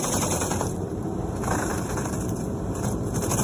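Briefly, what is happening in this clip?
Vermeer FT300 stump grinder's cutter wheel grinding into a tree stump with the machine's engine running under load, a continuous dense grinding noise.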